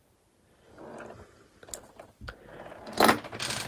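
Handling noises at a fly-tying vise: a few light clicks about two seconds in, then a louder scraping rustle near the end as the finished fly goes back into the vise jaws.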